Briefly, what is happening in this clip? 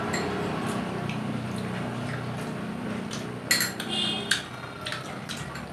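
Spoons clicking and scraping against small bowls as several people eat.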